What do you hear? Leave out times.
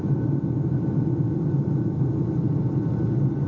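Boeing 757-200's jet engines and rushing airflow heard from inside the cabin during the climb: a loud, steady, deep drone with a few faint steady whining tones above it.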